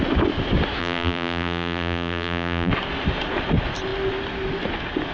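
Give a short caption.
Wind buffeting the microphone, with a constant clatter of knocks and rattles from a DYU A1F folding electric bike ridden over a bumpy gravel road.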